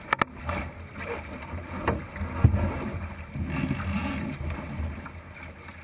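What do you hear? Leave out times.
Water rushing along and slapping against the wooden hull of a Thistle racing dinghy under sail, coming in irregular surges, with wind buffeting the microphone.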